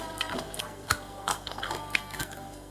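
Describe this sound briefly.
Close-up chewing of a crunchy raw green vegetable, heard as many short, crisp crunches and wet mouth clicks.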